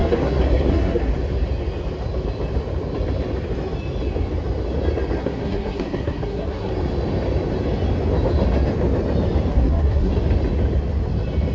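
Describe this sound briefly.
Freight cars of a mixed freight train rolling past: a steady rumble of steel wheels on the rails.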